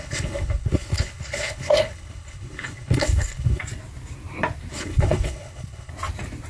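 Rubber air hose being pushed and worked by hand onto the plastic outlet port of a Mercedes secondary air pump: faint rubbing with scattered soft clicks and knocks, the sharpest about two seconds in.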